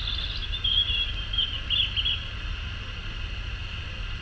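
A bird calls in a quick run of high chirping notes that stops about two and a half seconds in, over a steady faint hiss.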